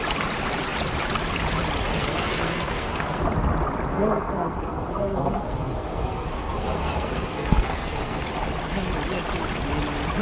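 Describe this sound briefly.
Steady rush of river water.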